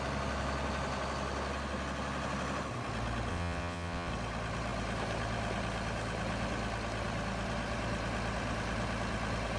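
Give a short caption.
Case IH 7140 Magnum tractor's six-cylinder diesel running as the tractor drives slowly, the engine speed shifting up and down a few times.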